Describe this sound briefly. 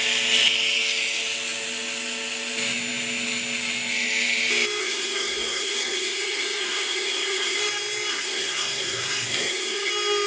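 Dremel 4000 rotary tool on a flex shaft running at high speed with a small sanding bit against a wooden carving: a steady high whine.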